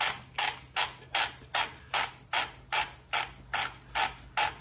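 Oil filter housing cap being screwed down by hand on a 1.8 TFSI engine, giving sharp, evenly spaced clicks about two and a half a second as it threads on.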